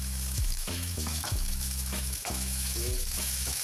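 Halved cherry tomatoes and chopped garlic sizzling in olive oil in a non-stick frying pan. They are stirred, and the utensil scrapes and taps against the pan again and again. A steady low hum runs underneath.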